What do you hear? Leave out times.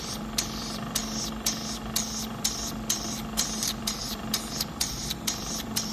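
Oxygen aqua jet peel facial machine running with a steady hum and a hiss of air from its handpiece.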